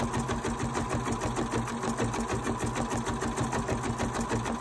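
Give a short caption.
A Bernina 790 embroidery machine stitching out an appliqué design. The needle runs in a steady, rapid rhythm as the hoop moves the fabric.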